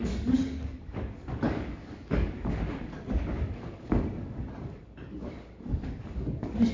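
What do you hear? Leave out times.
Boxing gloves striking during sparring.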